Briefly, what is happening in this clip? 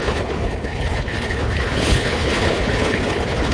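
Rainstorm heard from inside a van: a steady low rumble of rain and wind, swelling in a few gusts.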